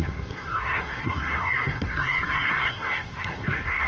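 A flock of birds calling in quick, overlapping chirps, with a few low thumps underneath.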